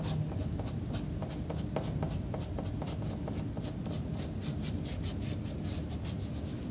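Foam brush dabbing and stroking diluted paint onto a soaking-wet bandana on a plastic lid: faint, quick scratchy pats, several a second.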